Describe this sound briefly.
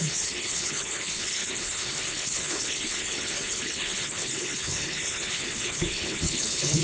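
A steady hiss at an even level, with a few light knocks and clicks from handling at the counter.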